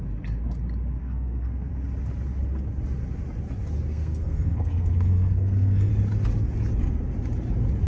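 A full-size truck's engine and road noise heard from inside the cabin as it pulls away and gathers speed: a low drone that rises in pitch and gets louder about halfway through, then holds steady.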